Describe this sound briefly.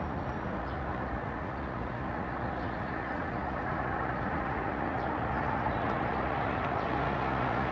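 Steady hum of distant vehicle traffic.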